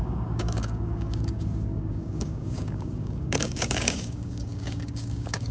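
Plastic litter crinkling and rustling as it is picked up with a litter grabber, with scattered short crackles and a louder burst about three and a half seconds in. A steady low rumble runs underneath.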